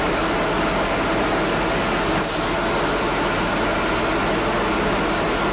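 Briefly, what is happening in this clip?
Jet aircraft turbine noise on an airport ramp: a loud, steady rush with a constant high-pitched whine over it.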